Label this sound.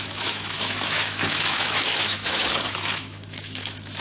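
plastic bag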